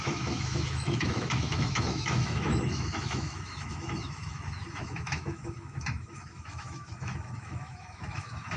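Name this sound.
dump truck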